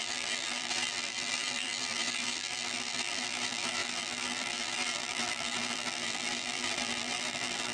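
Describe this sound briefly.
Craftsman 100 drill press boring through steel plate with a twist bit: a steady, continuous cutting noise of the bit in the metal over the running motor.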